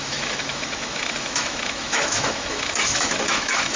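Top case of a TRS-80 Model III being lowered onto its chassis and fitted into place. It is quiet at first, then an irregular run of clicks and knocks in the last two seconds as the shell seats.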